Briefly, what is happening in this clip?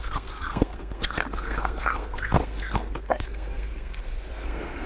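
Close-miked soft crunching and chewing of pink shaved 'cotton ice', a dense run of small crackles, with a metal spoon scraping and scooping the ice in the bowl. A steady low hum sits underneath.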